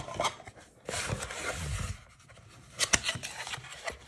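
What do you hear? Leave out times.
Cardboard box being opened and its contents handled: irregular rustling and scraping of cardboard in bursts, with sharp knocks and clicks as parts are moved.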